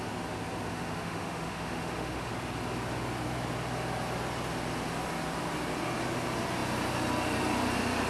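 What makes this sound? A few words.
machine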